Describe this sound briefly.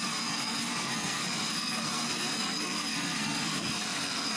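Vacuum cleaner running steadily over the kitchen floor, a constant rushing noise with a steady high motor whine.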